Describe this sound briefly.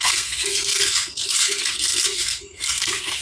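Aluminium foil crinkling and crackling in repeated bursts as it is folded and pressed around the fish.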